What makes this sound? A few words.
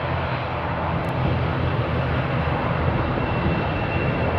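jet engine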